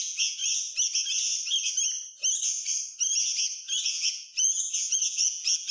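Two hand-reared sooty-headed bulbul chicks begging to be fed, a loud, near-continuous run of shrill, high chirps from both birds.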